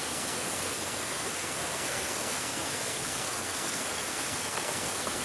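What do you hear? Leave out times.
Mountain stream pouring over boulders in small cascades: a steady, even rush of water.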